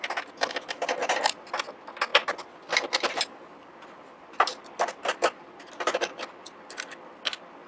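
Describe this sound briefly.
Screws being undone and handled on the plastic bottom case of a Casio CTK-1150 keyboard: many irregular small metal and plastic clicks and rattles.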